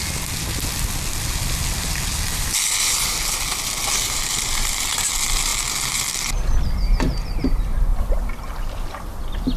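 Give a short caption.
Bacon, sausages and black pudding sizzling in a frying pan over a wood fire.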